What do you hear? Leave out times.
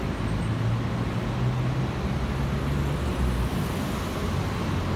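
Road traffic.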